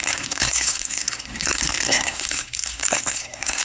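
Clear plastic candy wrapper crinkling in a hand, with irregular quick crackles as it is handled.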